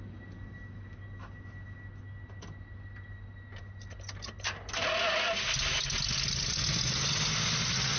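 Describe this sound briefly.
Carbureted Dodge Ram truck engine running on gas poured down the carburetor throat, with a low steady hum and a few light clicks.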